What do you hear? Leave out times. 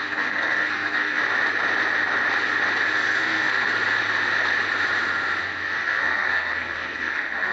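Motorcycle engine running under way, with wind and road noise.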